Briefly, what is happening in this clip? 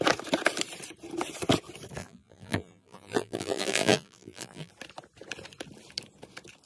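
Clear plastic bag and plastic packaging crinkling and rustling as they are handled.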